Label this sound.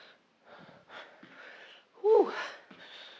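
breathing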